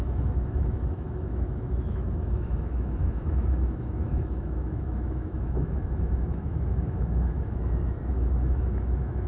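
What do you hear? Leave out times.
Steady road and engine rumble of a moving road vehicle, heard from inside the cabin.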